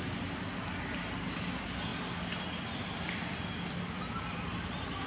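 Steady outdoor background rumble, with a few faint, short high chirps.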